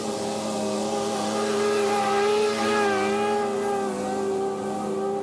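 Skag zero-turn mower's engine and spinning blades running as it cuts tall grass, growing louder as it passes close about two and a half seconds in, then fading as it moves away.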